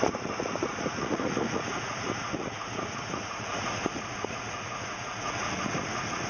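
1969 Plymouth Road Runner's freshly rebuilt 440 V8, bored .040 over, idling steadily, heard close up from the open engine bay.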